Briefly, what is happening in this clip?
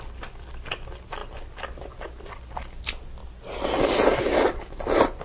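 Close-miked chewing of abalone mulhoe with noodles: a steady run of small wet clicks and crunches from the firm, chewy raw abalone.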